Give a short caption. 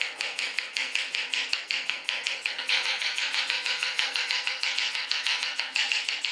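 A cup clinks on its saucer.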